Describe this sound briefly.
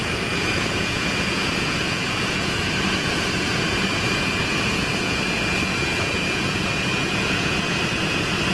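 De Havilland Venom's Ghost turbojet running at high power on the ground.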